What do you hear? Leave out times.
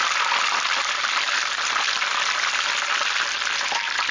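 Batter-coated eggplant slices deep-frying in a small frying pan of hot oil: a loud, steady sizzle and crackle.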